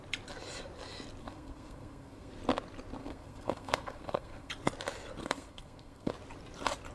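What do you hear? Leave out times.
A person chewing and biting mouthfuls of tam sua salad with rice noodles and fresh vegetables, with many small irregular crunches and wet clicks.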